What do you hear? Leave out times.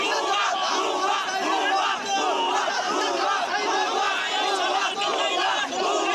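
A large crowd of protesting men shouting together, many raised voices overlapping without a break.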